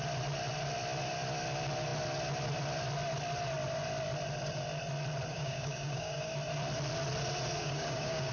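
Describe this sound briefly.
Home-built off-road buggy's engine running as it drives along a dirt trail: a steady drone whose pitch briefly rises and falls a few times.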